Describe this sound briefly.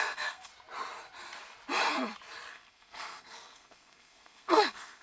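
A woman's breathy gasps and sighs: about six short bursts, a few of them with a voiced tone sliding down in pitch.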